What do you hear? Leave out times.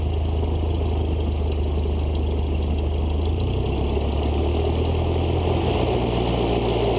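Cessna 152's four-cylinder Lycoming engine and propeller running steadily at low taxi power, heard from outside the aircraft under the wing.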